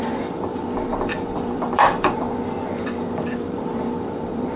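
Fork stirring ramen noodles and egg in a metal loaf pan: a few light clicks of the fork against the pan, with one sharper clink about two seconds in, over a steady hum.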